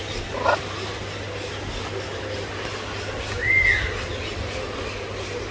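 Birds calling in an aviary over a steady background hum: a short rising call a little under half a second in, then a louder single call that rises and falls about three and a half seconds in.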